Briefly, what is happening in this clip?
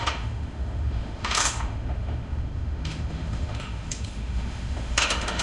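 A wrench working on the minibike's engine-mount bolts: scattered metallic clicks and clinks of the tool on the bolts and frame, with a steady low hum underneath.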